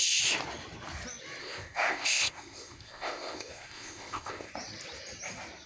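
Nagori calf snorting: two short, sharp blasts of breath about two seconds apart.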